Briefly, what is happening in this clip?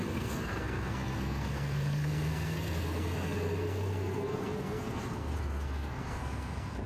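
Scania heavy trucks' diesel engines running as they pull away and drive past, with the engine note rising and falling.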